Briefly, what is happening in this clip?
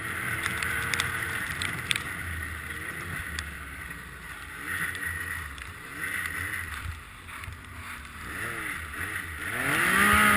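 Yamaha RS Rage snowmobile's four-stroke three-cylinder engine running under load through deep snow, its pitch rising and falling with the throttle.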